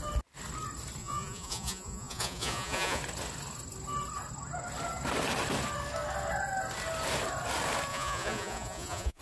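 Chickens clucking faintly, with a few brief rustles or wing flaps, the loudest a little past the middle.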